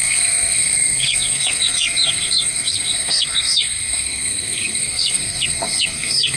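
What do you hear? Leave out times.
A brood of newly hatched chicks peeping.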